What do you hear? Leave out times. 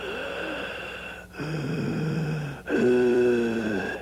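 A person breathing heavily and noisily, with a groaning, rasping voice on each breath.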